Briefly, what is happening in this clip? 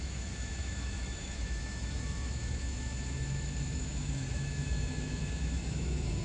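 Electric patio awning on an Airstream travel trailer extending, a steady low motor whir and rumble.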